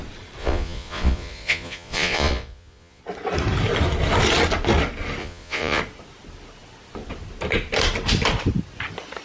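Wall-to-wall carpet being pulled up and dragged across the floor: scattered knocks and thumps, then a scraping rush lasting about three seconds near the middle, then more knocks.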